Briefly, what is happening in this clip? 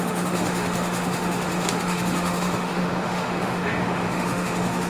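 Charcoal pencil scratching across drawing paper in quick, repeated shading strokes, with a couple of short pauses, over a steady low hum.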